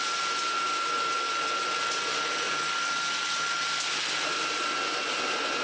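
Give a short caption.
Stainless-steel peanut butter grinder (colloid mill) running while grinding peanuts into paste: its electric motor and grinding head make a loud, steady grinding noise with an even high whine.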